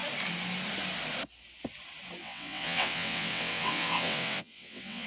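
Steady mechanical running noise with a hiss. It cuts out abruptly twice and each time builds back up.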